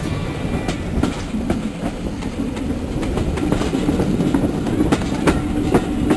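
Passenger train running along the track, heard from the carriage: a steady low rumble of wheels on rails, with irregular clicks and knocks as the wheels pass over the track.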